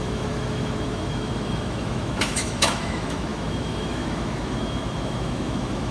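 Steady machine hum of a robotic vacuum-gripper wood-stacking cell, with a quick run of three sharp clacks about two and a half seconds in.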